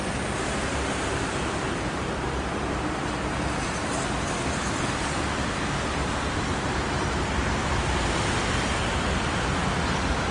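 Steady road traffic noise, with most of its weight in the low range.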